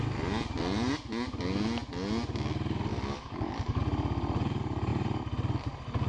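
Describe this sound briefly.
Honda FourTrax ATV engine running under the rider's throttle, its revs rising and falling repeatedly.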